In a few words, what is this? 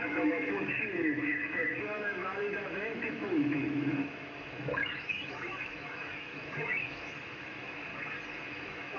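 radio receiver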